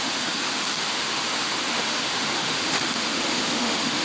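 Steady faint background hiss, with a few small faint clicks about a second in and again near the end.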